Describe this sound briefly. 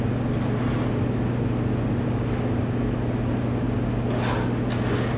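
A few short scrapes of a blade on a plastic cutting board as diced tomato is pushed into a bowl.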